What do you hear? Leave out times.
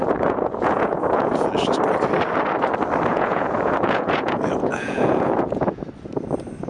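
Wind buffeting the camera microphone.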